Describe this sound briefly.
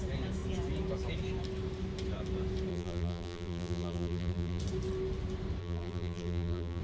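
Regional passenger train running along the track, heard from inside the carriage.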